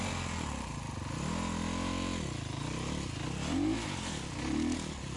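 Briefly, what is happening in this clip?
250 cc enduro dirt bike engines running.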